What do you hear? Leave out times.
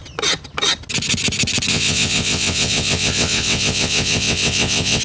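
Friction fire-lighting with a fire plough: a wooden stick rubbed back and forth along a groove in a split bamboo board, with a dry, rasping scrape on each stroke.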